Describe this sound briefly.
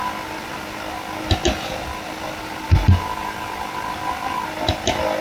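A handful of faint computer mouse clicks over near silence, several of them in quick pairs.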